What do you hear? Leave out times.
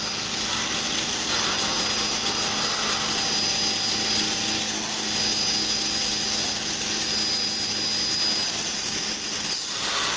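High-frequency welded pipe mill running: a loud, steady machine noise with a constant low hum and a thin high-pitched whine above it.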